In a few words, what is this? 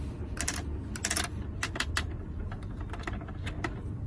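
toy vending machine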